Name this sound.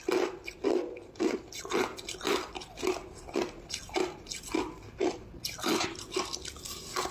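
chewing ice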